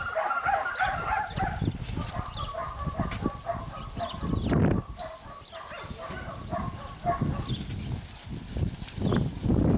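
A dog yipping in quick runs of short, high calls, dying away about seven and a half seconds in, over a loud low rumble.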